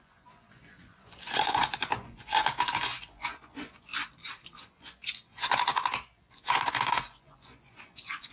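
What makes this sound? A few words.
ice eating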